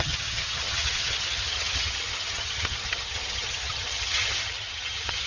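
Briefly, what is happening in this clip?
Small mullet frying in hot oil in a plow-disc pan: a steady sizzle flecked with crackles and pops.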